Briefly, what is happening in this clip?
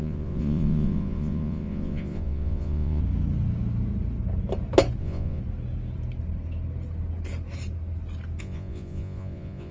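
Close-up eating sounds: chewing chicken and instant noodles.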